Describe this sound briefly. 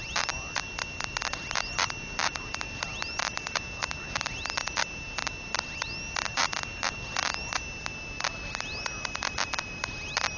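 Crackling static of irregular sharp clicks over a steady high-pitched whine on a Cessna 172's cockpit audio feed, with no engine roar.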